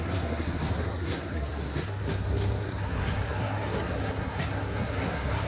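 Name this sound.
vehicle engine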